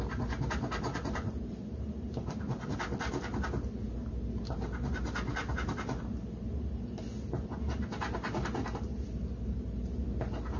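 A coin scratching the coating off a paper scratch-off lottery ticket in quick back-and-forth strokes, in about five short bouts with brief pauses between them.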